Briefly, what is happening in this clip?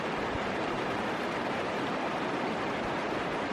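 Shallow, rocky river flowing steadily: an even rush of water over stones.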